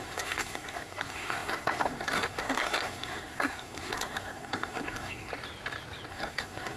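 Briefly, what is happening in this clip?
Irregular light clicks and scrapes of a slatted funnel grate being pressed and fitted into the mouth of a PVC pipe by hand.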